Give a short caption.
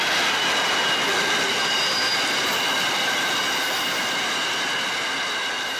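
Grain hopper wagons rolling past: a steady rumble of wheels on rail with several high, steady squealing tones, typical of wheel squeal.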